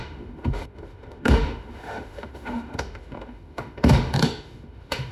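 Plastic interior trim on a car's B pillar being handled and pulled loose, giving a series of sharp knocks and clicks; the loudest come about one and a half seconds in and about four seconds in.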